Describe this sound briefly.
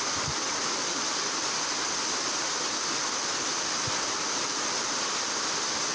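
Steady outdoor background hiss, even throughout and strongest in the high range, with a few faint soft knocks scattered through it.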